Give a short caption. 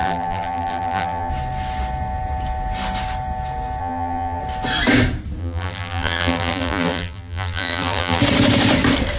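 Industrial sewing machine stitching bias binding around a curved fabric edge in stop-start runs.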